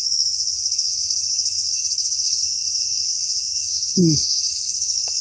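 Summer cicadas calling in a steady, high, fast-pulsing chorus, with a short low falling vocal sound about four seconds in.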